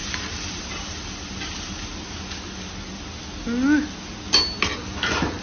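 Yakisoba and okonomiyaki sizzling steadily on a teppan griddle, with a few metal clinks of spatula or dishes just before five seconds in. A brief voice is heard about four seconds in and again near the end.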